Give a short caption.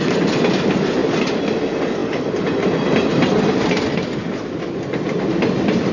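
Passenger coaches of a train rolling past close by: a steady rail rumble with repeated clicking of the wheels over the rail joints.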